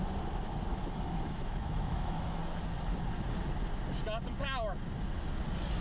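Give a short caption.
Chevrolet Silverado's Duramax 6.6-litre V8 turbo-diesel pulling hard under full throttle, heard from inside the cab as a steady low engine drone mixed with road noise while the truck accelerates up to highway speed.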